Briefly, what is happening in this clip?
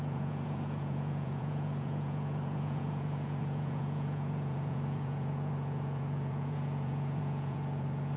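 1961 VW Splitscreen van's brand new 2110cc air-cooled flat-four engine running steadily at cruising speed, heard from the cab.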